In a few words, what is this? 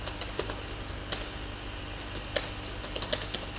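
keyboard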